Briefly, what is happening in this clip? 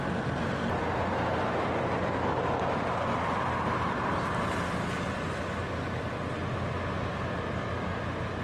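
Steady engine drone of the passing container ship and its escort tug, a low hum over outdoor noise.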